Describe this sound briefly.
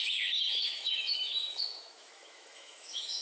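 Birdsong.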